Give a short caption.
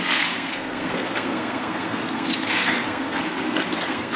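Hot steel bar being wrapped around a pin in a vise-mounted jig with blacksmith's tongs: scattered metal clinks and scrapes, a few of them sharper, over a steady background noise.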